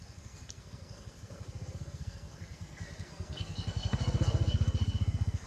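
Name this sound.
engine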